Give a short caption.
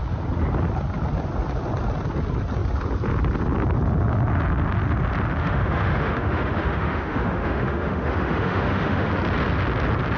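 Wind buffeting a phone's microphone held out of the window of a fast-moving vehicle, with the vehicle's low rumble underneath.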